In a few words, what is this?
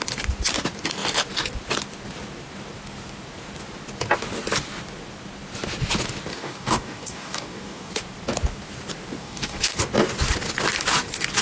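slime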